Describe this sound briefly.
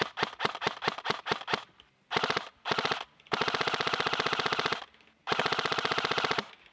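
EPeS airsoft electric gun (AEG) firing.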